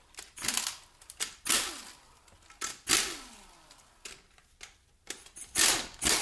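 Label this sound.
power tool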